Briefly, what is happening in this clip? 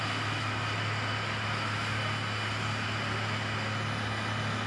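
An engine running steadily, a constant low hum under an even noise.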